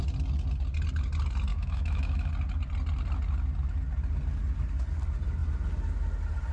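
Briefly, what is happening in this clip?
Chevrolet C10 pickup's engine, just converted from carburettor to fuel injection (EFI), heard at the exhaust idling steadily.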